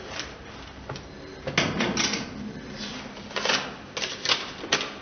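Irregular sharp clicks and knocks: a cluster about one and a half seconds in and another from about three and a half seconds in, with no steady rhythm.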